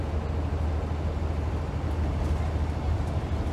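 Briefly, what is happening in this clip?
Scania L94UB bus's rear-mounted diesel engine heard from inside the passenger saloon, running under load on the move with road and tyre noise.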